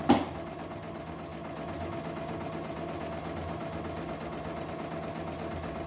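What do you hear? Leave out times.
CNY E900 portable computerised embroidery machine stitching a design, running steadily.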